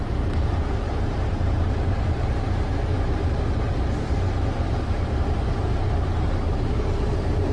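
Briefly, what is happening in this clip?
International MaxxForce 13 inline-six diesel idling steadily at about 600 rpm, back at low idle after a completed parked DPF regeneration.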